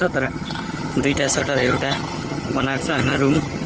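A man talking over the steady low hum of a vehicle engine running underneath.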